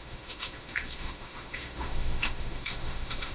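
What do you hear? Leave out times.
Two people chewing a flaky croissant pastry close to the microphone: faint, scattered small clicks and crackles from mouths and crust.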